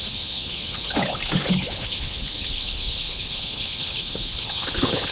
Recording from packraft while paddling down Meramec River
Missouri, United States, 22 August 2021